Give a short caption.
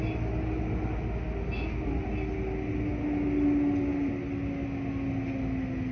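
Kintetsu 5800 series electric train's traction motors whining and falling steadily in pitch as it brakes into a station, over a steady low rumble of wheels on track.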